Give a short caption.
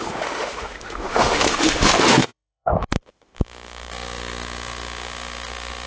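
Feet wading and splashing through shallow creek water, irregular and sloshing.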